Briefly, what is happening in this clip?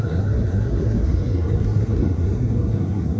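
Inside the cabin of a Boeing 717-200 on its landing rollout, a steady heavy rumble of the wheels on the runway.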